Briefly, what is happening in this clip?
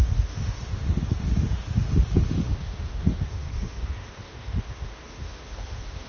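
Insects droning in one steady high-pitched whine, with faint short chirps over it, while wind buffets the microphone in irregular low gusts.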